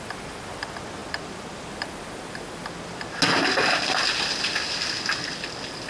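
A Gerber Bear Grylls Parang machete slashing through a row of three full 2-liter plastic soda bottles about halfway in: one sharp whack, then a second or so of clattering bottles and splashing soda that dies away.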